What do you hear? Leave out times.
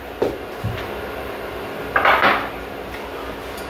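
Dishes, cutlery and kitchenware clinking and clattering as they are moved around and set down on a counter.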